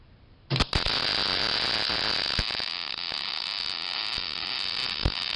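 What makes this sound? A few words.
welder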